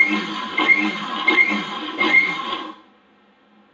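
Electric mixer grinder running, grinding black sesame seeds, with four regular surges about 0.7 s apart, then switched off about three seconds in.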